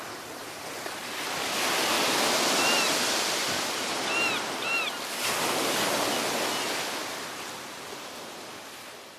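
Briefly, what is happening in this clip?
Ocean surf.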